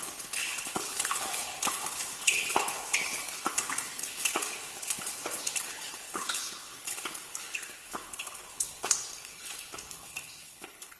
Differdange, Luxembourg - Rhythmic rain
Rhythmic rain in an underground mine, which access is very difficult.